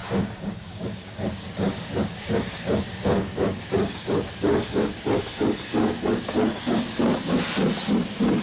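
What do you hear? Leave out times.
Steam locomotive A 428 working a train, with regular chuffs from its exhaust that quicken and grow louder as it picks up speed and draws near. A steady high steam hiss runs over the beats.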